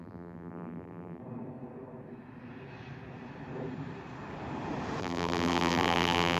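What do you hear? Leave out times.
Electric passenger trains running through a station: a low hum builds into a loud rush of wheels and air that cuts off suddenly.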